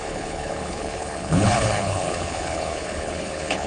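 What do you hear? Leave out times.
Chainsaw engine running steadily.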